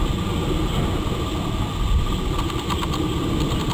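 Diesel shunting locomotive's engine running with a steady low rumble.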